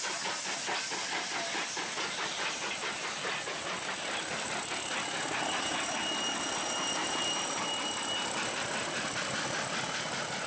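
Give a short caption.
W class steam locomotive working past under steam.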